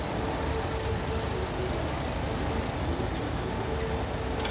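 Several small vintage tractors running together, a steady engine sound as they drive in slow formation.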